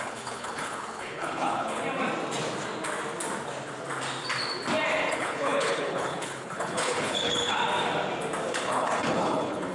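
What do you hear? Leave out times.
Table tennis ball clicking repeatedly off rubber paddles and the table during rallies, with more ping-pong clicks from neighbouring tables. Background crowd chatter fills the hall.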